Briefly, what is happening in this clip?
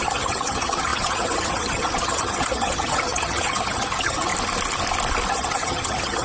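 Shallow stream of water trickling over a flat rock slab and spilling into a still pool: a faint, steady burble.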